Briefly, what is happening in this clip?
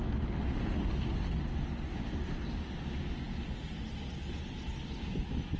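Wind and road noise inside a moving car: a steady low rumble, with wind buffeting the microphone at an open window.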